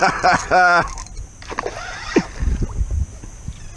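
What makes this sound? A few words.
fish splash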